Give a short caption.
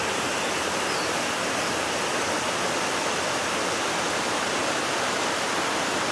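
Shallow mountain stream rushing steadily over rocks and through small cascades between boulders.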